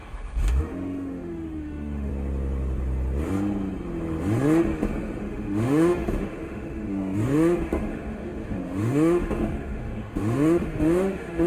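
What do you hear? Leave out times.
BMW Z4 M40i's turbocharged straight-six exhaust, heard at the tailpipe.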